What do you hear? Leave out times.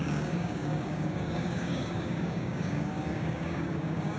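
A pack of 1500cc banger racing cars racing round the track, several small engines running hard at once, their pitches shifting as they go.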